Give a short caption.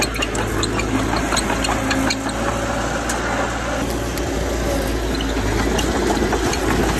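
Heavy diesel earthmoving machinery running steadily under load.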